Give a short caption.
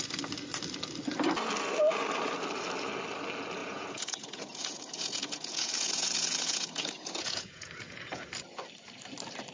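Kitchen cooking sounds: oil and eggs sizzling in a frying pan, with frequent clicks and knocks of chopsticks and utensils against a stainless steel pot.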